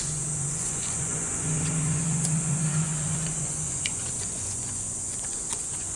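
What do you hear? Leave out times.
A person eating a burger.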